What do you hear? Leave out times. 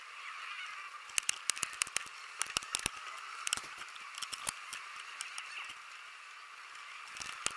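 Irregular sharp clicks and snaps of a spring-loaded solder sucker firing and metal tools tapping on a battery circuit board while the solder is removed, over a steady high hiss.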